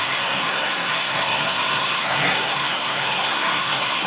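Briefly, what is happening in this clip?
Steady hiss of compressed shop air flowing through a rod-bearing clearance tester fitted to an engine cylinder, with three brief clicks spread through it.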